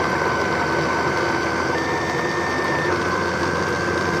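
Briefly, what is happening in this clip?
Electric countertop blender running steadily, puréeing strawberries and beetroot with water into juice.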